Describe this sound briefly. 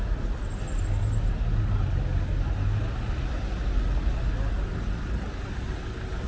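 City street traffic: a steady low engine rumble from nearby motor vehicles, with voices in the background.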